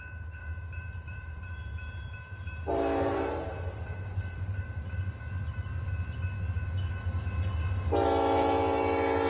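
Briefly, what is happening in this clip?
Freight train's diesel locomotive approaching with a steady low engine rumble.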